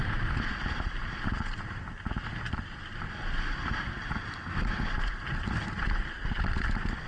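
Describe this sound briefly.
Mountain bike descending a loose dirt and gravel trail at speed: tyres rolling and crunching over stones, with constant clattering and rattling over bumps and a few sharper knocks.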